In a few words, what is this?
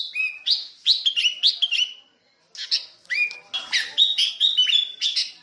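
bulbul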